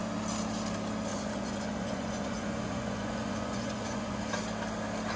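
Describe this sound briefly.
Crawler dozer's Cummins 5.9 inline-six diesel running steadily as the machine tracks over loose dirt, with scattered faint clanks.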